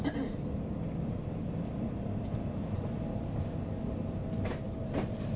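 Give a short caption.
Inside a Berlin S-Bahn class 484 electric multiple unit under way: a steady rumble of wheels on rail with the hum of the electric traction drive.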